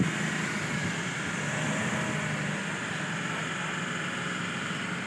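A four-wheel-drive ute's engine running steadily under load as it drags a boat trailer through soft sand, its wheels spinning, under a steady hiss.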